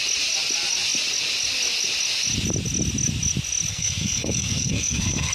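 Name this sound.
insects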